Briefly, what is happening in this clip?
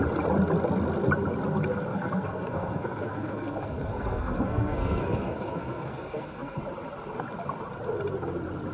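Underwater sound of scuba divers breathing through their regulators.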